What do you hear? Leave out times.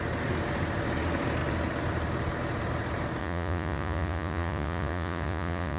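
A boom truck's engine idling steadily close by, an even low running hum that neither rises nor falls.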